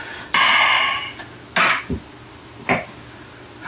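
Handling of a homemade wooden crossbow with a bow prod: a short ringing note about half a second in that dies away over about a second, then three sharp clicks or knocks.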